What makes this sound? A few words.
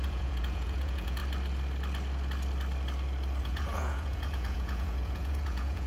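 crane engine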